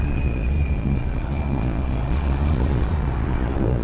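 Steady low rumble of a car driving on city streets: engine and tyre noise with some wind. A faint thin high tone fades out about three seconds in.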